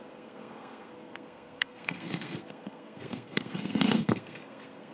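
Handling noise from a handheld camera being moved: scattered clicks and rustling bumps, loudest about three and a half seconds in, over a faint steady hum.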